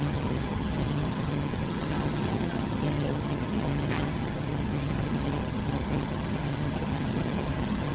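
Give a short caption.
Ramen shop ambience: a steady low hum with indistinct background voices and a few short clinks of bowls and utensils.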